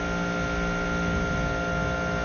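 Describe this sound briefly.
Pressure washer running while its jet sprays water onto a car windshield: a steady machine hum with several fixed tones over the hiss of the spray.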